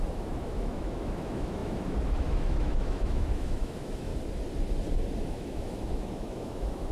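Ocean surf breaking on a sandy beach: a steady rush of waves with a deep low rumble that swells and eases.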